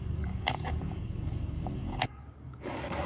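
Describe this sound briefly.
Knife chopping on a cutting board: a few scattered cuts.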